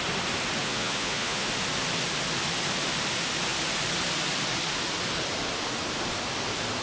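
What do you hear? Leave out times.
Waterfall heard at close range.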